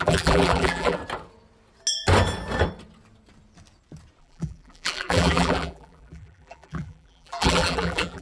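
Cut-up steel tubes of an old Gazelle bicycle frame thrown into a plastic bin of scrap metal and tin cans: four loud metallic crashes about two seconds apart, each clattering and ringing out for about a second, with light clinks of metal between them.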